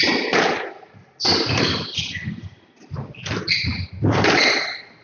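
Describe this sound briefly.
Squash rally.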